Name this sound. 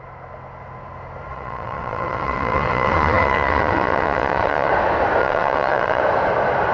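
freight train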